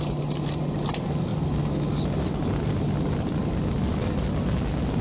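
Airliner cabin noise while taxiing: a steady low hum and rumble from inside the cabin, with one sharp click about half a second in.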